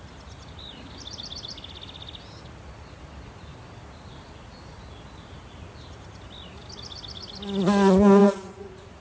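A flying insect buzzes loudly past the microphone for about a second near the end, swelling up to a click at its loudest and then falling away. Earlier, faint high bird trills sound twice.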